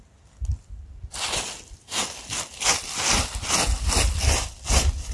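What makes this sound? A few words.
crunching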